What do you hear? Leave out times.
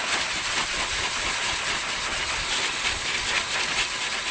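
Hose-type pet grooming blower (forced-air dog dryer) running on its lowest setting, a steady rush of air that dips and swells a few times as the nozzle is moved over the wet dog's coat.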